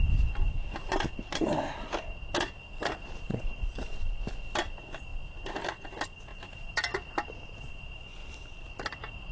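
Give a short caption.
A night insect's steady, high, one-pitch trill runs throughout.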